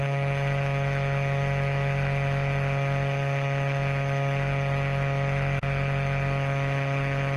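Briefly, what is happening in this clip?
DLE-20 single-cylinder two-stroke gas engine of an RC aerobatic plane running at a steady high throttle, heard through a camera mounted on the plane. The pitch holds steady.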